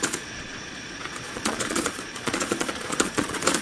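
Typing on the Acer Aspire Switch 11's detachable keyboard dock: a run of light key clicks, a few at first, then after a short lull quicker and steadier through the rest.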